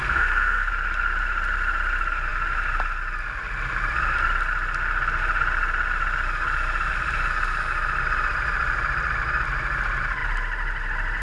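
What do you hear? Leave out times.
Motorcycle running at road speed under a constant rush of wind and road noise, its engine note dipping and rising several times.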